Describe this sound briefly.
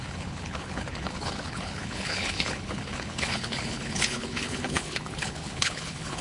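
Light rain pattering, with scattered sharp taps of drops landing close by.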